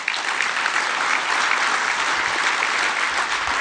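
Audience applauding steadily, the clapping beginning to die down near the end.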